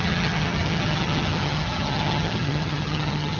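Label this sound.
car engine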